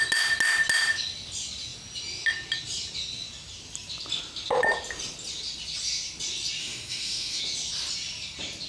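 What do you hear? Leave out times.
Round aluminium bar striking a steel gearbox shaft from a scooter's final drive.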